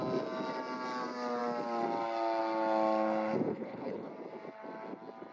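Radio-controlled scale model Spitfire flying past, its engine and propeller giving a steady tone that falls gradually in pitch as it passes. It is loudest about two and a half seconds in, then fades to a quieter, rougher sound as the plane moves away.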